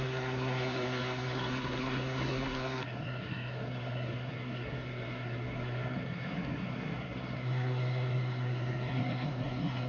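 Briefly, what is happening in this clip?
Farm tractor diesel engines from a FIAT 1380 DT and a John Deere 5090M, working steadily under load while pulling ploughs through wet, muddy ground.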